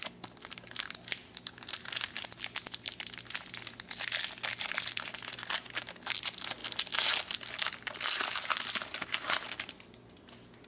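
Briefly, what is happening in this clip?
A baseball card pack's wrapper being torn and crumpled.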